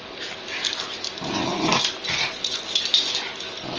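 Two pug-dachshund mix dogs play fighting: play-growling, loudest in a long growl about one and a half seconds in and a shorter one near the end, over the clicks and rustle of their scuffle.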